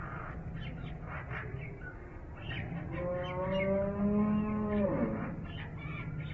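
A cow mooing once: one long call of about two and a half seconds that drops in pitch as it ends, amid faint scattered clicks.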